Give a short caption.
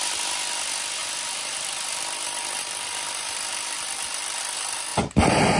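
Cordless impact driver with a long socket running steadily on the nut of a go-kart rear axle hub.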